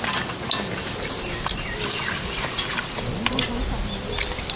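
Handling noise from a small dog's harness and clothing being fastened: a scatter of short, sharp clicks over light rustling, the loudest click under a second in.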